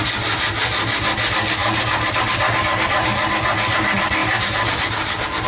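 Sandpaper wrapped around a pole rubbing up and down against the cut edge of a hole in a walnut countertop, in rapid, even strokes, rounding over and smoothing the edge.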